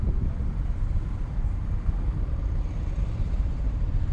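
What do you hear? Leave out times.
Road traffic passing, a steady low rumble of vehicles.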